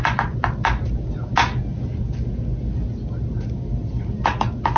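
Sharp taps and clicks from handling makeup tools, in two short clusters (a quick run in the first second and another near the end), over a steady low hum.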